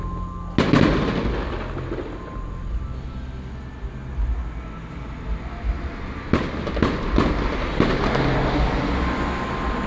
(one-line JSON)
{"title": "Niaosong Rd., Shuilin Township, Yunlin County - Small village night", "date": "2018-05-07 20:59:00", "description": "Small village night, Traffic sound, temple fair, sound of fireworks\nBinaural recordings, Sony PCM D100+ Soundman OKM II", "latitude": "23.51", "longitude": "120.23", "altitude": "6", "timezone": "Asia/Taipei"}